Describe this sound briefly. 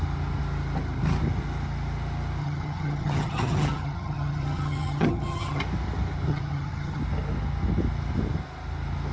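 IRL 10 stand-on mini tracked skid steer's engine running steadily as the machine is driven.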